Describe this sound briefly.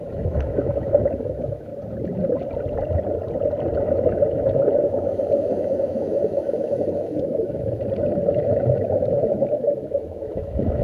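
Muffled underwater noise heard through an action camera's sealed waterproof housing.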